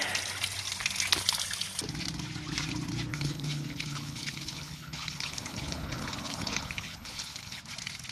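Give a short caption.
Water sloshing and trickling in a shallow stream as someone washes in it barefoot.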